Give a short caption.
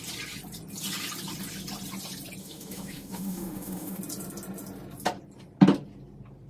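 Water running from a tap.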